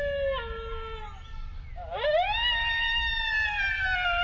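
Long, drawn-out coyote howls. One held howl steps down in pitch and breaks off just over a second in; a second one swoops up about two seconds in, holds, then slides slowly lower.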